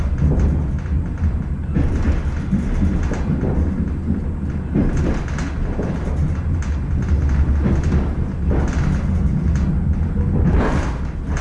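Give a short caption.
Cabin of a DR1B diesel multiple unit under way: a loud steady low rumble from the engine and running gear, with knocks and rattles from the car at irregular moments.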